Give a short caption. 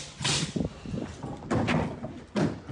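Footsteps on a sheathed wooden subfloor: a run of irregular thumps and scuffs, several of them in quick pairs.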